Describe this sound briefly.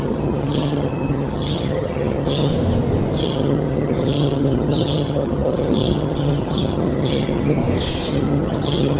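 Outdoor ambience.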